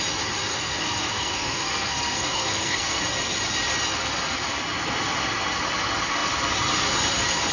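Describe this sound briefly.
Band sawmill's blade running and cutting lengthwise through a coconut-palm (glugu) log: a steady mechanical rushing noise.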